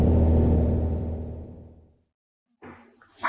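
Piper Warrior II's four-cylinder Lycoming engine droning steadily in the cockpit, fading out over about two seconds, then silence. A couple of faint, brief sounds come near the end.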